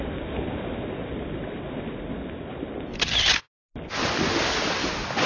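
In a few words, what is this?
water splash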